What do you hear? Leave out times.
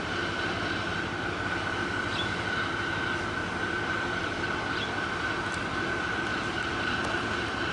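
Steady mechanical drone of a large container ship passing close by: a low rumble with a high, steady whine over it.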